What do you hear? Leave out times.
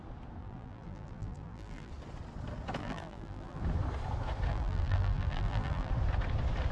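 Wind buffeting the microphone of a moving bicycle, with road and tyre noise and scattered clicks and crackles.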